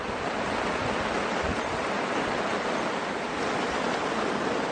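Heavy rain pouring down: a steady, even hiss.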